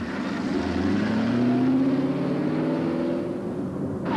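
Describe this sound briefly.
Car engine accelerating, its pitch climbing steadily.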